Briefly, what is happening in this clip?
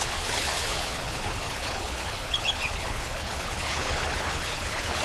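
Ocean surf washing onto a beach in a steady hiss, with a few short, faint seagull calls scattered through it.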